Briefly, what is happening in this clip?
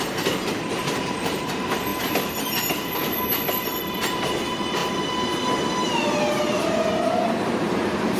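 R188 subway train on the 7 line pulling into an elevated station, its wheels clattering steadily over the rails.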